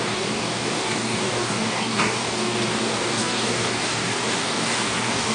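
Steady machine hum and hiss, with a low even drone, of the kind that air conditioning or a fan makes in a small room. Faint brief rustles of the embroidered fabric being handled come about one and a half and three seconds in.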